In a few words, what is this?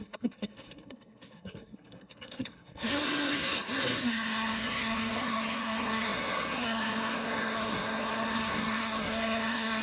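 heat gun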